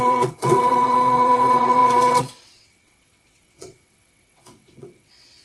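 A CNY home embroidery machine running briefly: a few short starts, then a steady motor whine for about two seconds that stops abruptly. After it, faint clicks of a screwdriver at the needle plate.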